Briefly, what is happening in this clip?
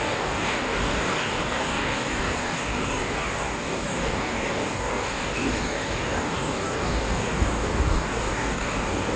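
Steady outdoor background hiss with faint high chirps.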